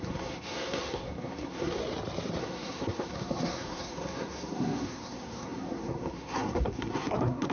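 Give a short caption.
Snow shovel pushed across a snow-covered wooden deck, its blade scraping over the boards in irregular, repeated strokes.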